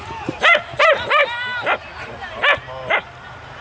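A dog barking in short, sharp, high yaps, about five of them, with one longer drawn-out call among the first few.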